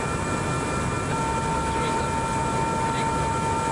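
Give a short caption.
AS350 helicopter's turbine engine running after start, heard from inside the cockpit: a steady whine over a loud, even rumble.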